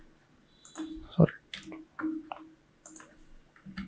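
A few faint, scattered keystrokes on a computer keyboard.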